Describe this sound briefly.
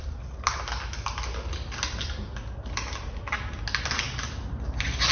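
Plastic transfer film crinkling and crackling as it is handled and peeled back while a textured vinyl overlay is pressed down by hand onto a car's rear spoiler: many small irregular crackles and clicks, over a low steady hum.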